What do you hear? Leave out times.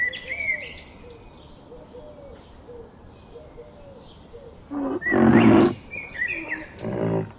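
Birds chirping over a quiet background.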